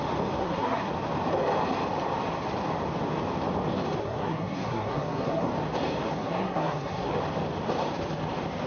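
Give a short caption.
Sanyo Electric Railway electric train running at speed, heard from inside the car. The wheels rumble steadily on the rails under a steady hum.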